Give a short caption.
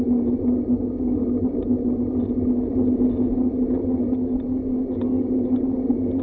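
Bicycle and WeeHoo trailer bike rolling along a paved road: a loud, steady rolling hum of tyres and drivetrain.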